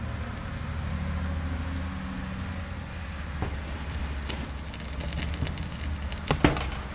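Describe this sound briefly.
A small TLUD wood-gas stove's pine coals burning under a pot of heating water: a faint steady hiss with a few sharp clicks or pops.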